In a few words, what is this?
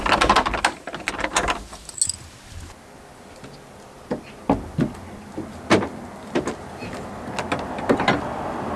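door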